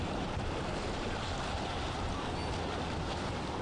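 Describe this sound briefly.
Continuous wash of waves and surf mixed with wind buffeting the microphone.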